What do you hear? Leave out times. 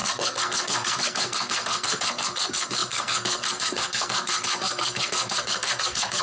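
Metal spoon beating raw eggs with chopped tomato, onion and garlic in a bowl: rapid, even clicking strokes of the spoon against the bowl.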